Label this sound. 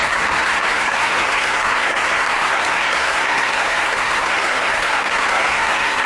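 applause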